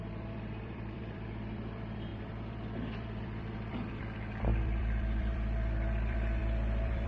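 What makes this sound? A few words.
tractor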